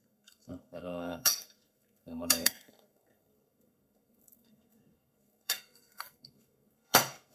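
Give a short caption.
Metal spoon clinking and scraping against ceramic plates and a serving bowl as food is dished out: a series of sharp, separate clinks, a few in quick clusters, with quiet gaps between.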